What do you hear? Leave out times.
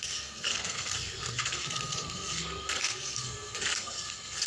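Scissors cutting through newspaper: repeated, irregular snips with the paper crackling as the blades close.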